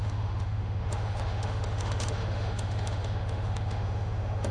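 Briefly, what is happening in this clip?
Semi-truck diesel engine idling with a steady low rumble.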